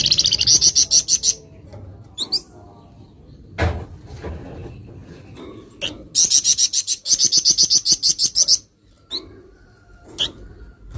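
Caged songbird of the kind sold in Indonesia as 'flamboyan', calling with a harsh voice: a fast run of repeated high notes at the start and another about six and a half seconds in, with single short calls between.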